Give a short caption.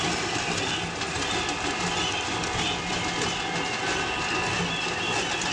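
Steady din of a large street protest crowd, with many short, high wavering tones over it.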